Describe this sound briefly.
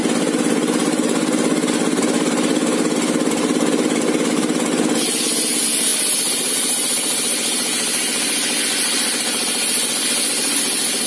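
Homemade table circular saw, driven by a single-cylinder diesel engine, running steadily while ripping a long timber plank lengthwise.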